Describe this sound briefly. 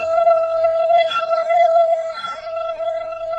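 Federal Signal 2001-SRN rotating outdoor warning siren sounding its full-alert steady tone.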